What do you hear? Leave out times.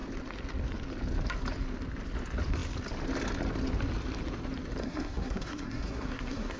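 Mountain bike ridden fast over a rough dirt trail: tyres crunching over soil and stones, with constant rattles and knocks from the bike over bumps and a heavy low rumble of wind on the microphone.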